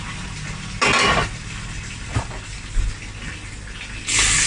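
Stainless steel pot clanking against the sink while boiled macaroni is drained into a plastic colander: a sharp knock at the start, a louder clatter about a second in, and a couple of light knocks. Near the end the tap starts running onto the pasta to rinse it.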